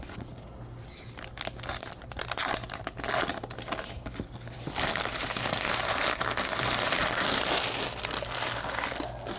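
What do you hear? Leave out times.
Plastic trading card pack wrappers being torn open and crumpled by hand, in irregular crinkling bursts.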